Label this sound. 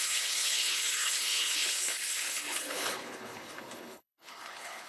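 power tool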